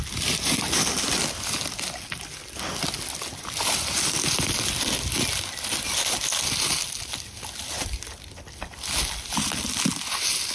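Black Labrador retriever rustling through low wild blueberry bushes as it noses in and picks berries off them, with small snaps and crackles of twigs and leaves at irregular moments; busiest about four seconds in and again near the end.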